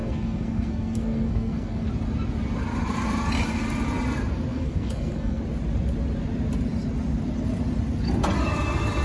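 Four-directional electric reach truck driving, its electric motors whining over a steady low rumble; the whine swells around the middle and again near the end.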